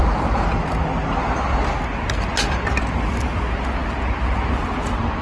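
Knife splitting and shaving firewood into thin kindling: a few short sharp clicks and snaps over a steady low rumble.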